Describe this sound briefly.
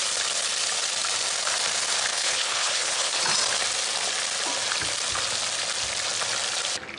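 Chicken pieces deep-frying in hot oil in a kadai.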